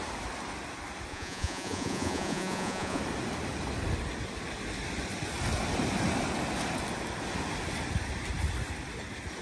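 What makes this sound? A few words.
ocean waves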